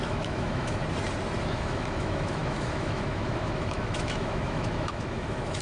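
Steady low rumble of car and traffic noise, heard from inside a parked car with the driver's window open. A few faint clicks and taps sound over it.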